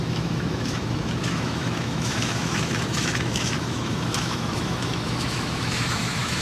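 Wind buffeting the microphone and water lapping, over a steady low hum.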